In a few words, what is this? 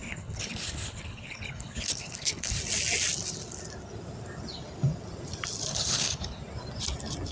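pebbles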